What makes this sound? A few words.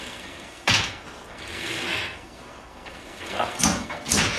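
weight stack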